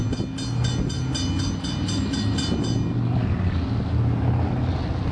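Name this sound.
train horn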